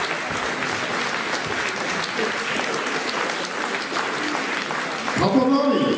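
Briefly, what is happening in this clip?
Audience applauding steadily after a live band finishes.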